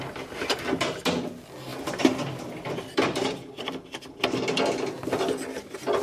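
A short wire fish rod and a cedar shim being pushed up through a drilled hole in a wooden bottom plate, with irregular light knocks and scrapes of wood and wire against the wood.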